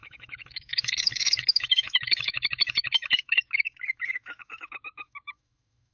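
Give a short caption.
Barn owl courtship call.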